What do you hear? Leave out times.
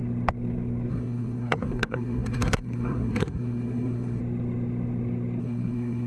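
Steady low electrical hum of reef-tank pumps, heard underwater through the camera housing.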